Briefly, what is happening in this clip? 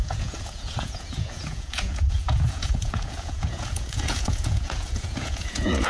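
Horses walking.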